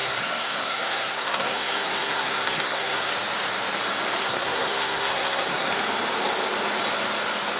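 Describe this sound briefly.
HO-scale Märklin model train running along its track, a steady mechanical running noise of small wheels on rails and the locomotive's motor.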